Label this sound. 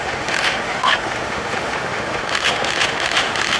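car engine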